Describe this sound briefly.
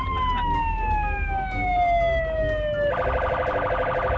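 Police car siren: one wail that rises quickly.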